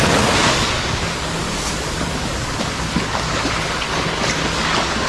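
Small waves washing onto a sandy beach, swelling about half a second in, with wind rumbling on the microphone.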